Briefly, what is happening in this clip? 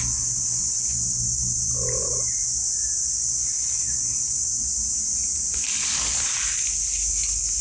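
Steady high-pitched buzzing over a low rumble.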